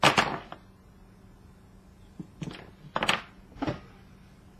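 Sharp hard-plastic clacks and cracks as the black plastic frame around a copper coil is handled and pried apart by hand. The first, about a quarter second in, is the loudest and longest, followed by four quicker knocks from about two and a half seconds on.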